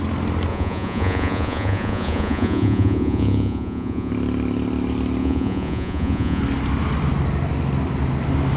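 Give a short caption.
Rally car engines running as a queue of cars rolls slowly past one after another, with occasional revs rising and falling.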